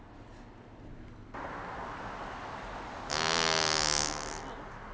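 A loud, buzzy fart sound from a prank fart-noise device, lasting about a second with a slightly falling pitch. It comes over a steady rush of passing traffic that begins about one and a half seconds in.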